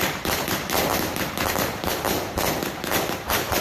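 Consumer aerial firework going off, launching shots in quick succession that burst overhead: a rapid, irregular string of bangs, several a second, over continuous crackling.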